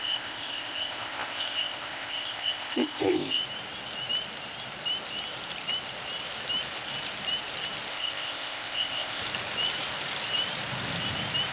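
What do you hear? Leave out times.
Steady rain falling during a thunderstorm, with a high chirp repeating evenly throughout.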